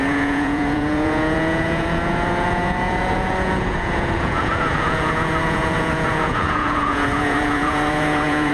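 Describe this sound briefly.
Two-stroke racing go-kart engine heard from on board.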